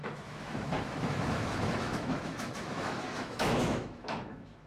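Metal roller-shutter garage door rattling as it is rolled. About three and a half seconds in comes a loud clang, with a second, smaller clunk just after.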